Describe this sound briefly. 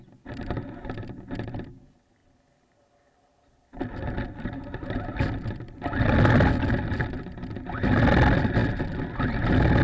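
Onboard sound of a Traxxas Stampede RC truck driving through snow: its motor and drivetrain whine over the rumble of the chassis and tyres in the snow.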